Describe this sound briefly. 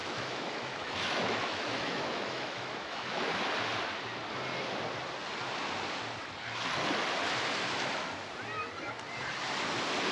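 Sea waves breaking and washing up on a beach.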